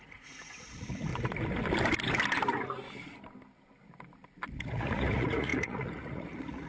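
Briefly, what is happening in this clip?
Scuba diver breathing through a regulator underwater.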